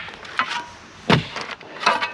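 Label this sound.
cordless drill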